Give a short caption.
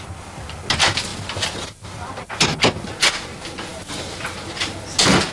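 A front door being worked: a few sharp clicks and knocks at its handle and latch.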